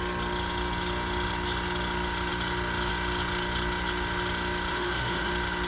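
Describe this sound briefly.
2012 Goodman heat pump outdoor unit running in defrost mode.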